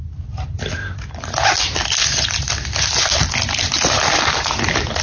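A foil-lined plastic Topps Chrome trading card pack wrapper being torn open and crinkled by hand: faint rustling about half a second in, then dense crackling from about one and a half seconds in until near the end.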